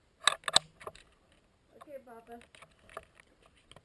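Sharp clicks and knocks of equipment being handled close to the microphone, the two loudest about half a second in, followed by a few fainter ones.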